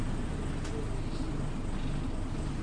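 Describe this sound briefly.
Scania OmniLink city bus running.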